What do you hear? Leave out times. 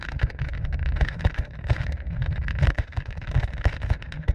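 Mountain bike riding fast down a rough dirt trail, heard from a camera mounted on the bike: a constant low rumble of tyres on dirt with frequent sharp rattles and knocks as the bike goes over bumps.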